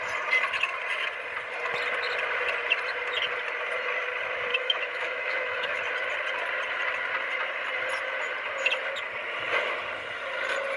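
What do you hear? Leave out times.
Heavy earth-moving machinery working: a steady mechanical whine with scattered clanks and rattles.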